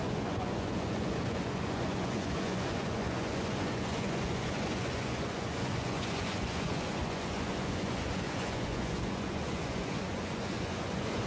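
Steady wash of ocean surf, with some wind on the microphone.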